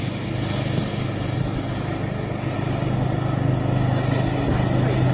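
A steady low motor hum.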